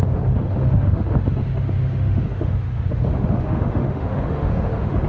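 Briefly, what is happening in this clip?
A small vehicle's engine running at a steady speed with a constant low hum, under rough wind noise.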